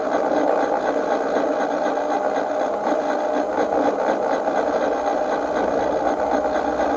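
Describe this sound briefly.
Miniature railway train running along its track, a steady mechanical whirring of its drive and wheels on the rails, picked up by a camera riding on the train.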